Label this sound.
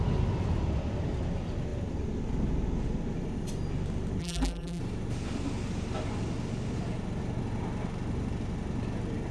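bus engine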